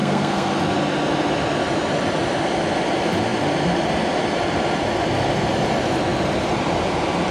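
Hair dryer forcing air through a metal pipe into a charcoal-filled shichirin clay grill: a steady rush of blown air through the burning charcoal, the forced draft that heats the fire for tempering a knife blade.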